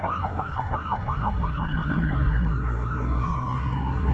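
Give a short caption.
Escort motorcycle siren: a few short tones and quick sweeps.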